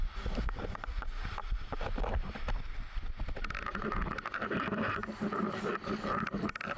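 Body board sliding down the wet rock face of a natural rock waterslide, rattling and scraping over the bumpy rock amid rushing water. A dense run of knocks over a low rumble gives way to a steadier rush about three and a half seconds in.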